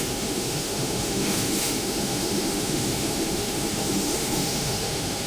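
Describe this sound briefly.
Coleman Dual Fuel 533 pressurized liquid-fuel camp stove burning at a strong flame under a pot.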